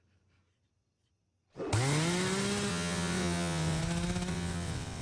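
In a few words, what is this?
chainsaw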